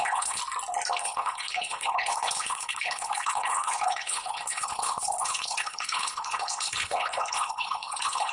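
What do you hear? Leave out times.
Water trickling and splashing steadily, a bright, unbroken babble with no deep rumble.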